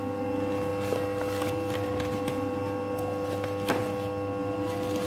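A steady electrical hum with a few faint clicks and taps as a book is handled on the desk.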